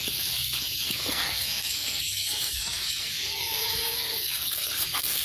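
Steady high hiss of forest ambience, with footsteps rustling through leaf litter and undergrowth growing louder near the end. A short held note sounds faintly about three and a half seconds in.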